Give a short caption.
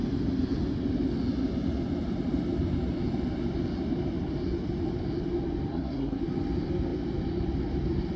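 Boeing 747's four jet engines running at taxi power.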